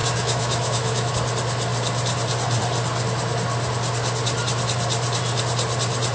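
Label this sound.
brush scrubbing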